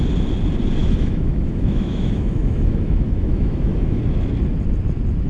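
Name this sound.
wind noise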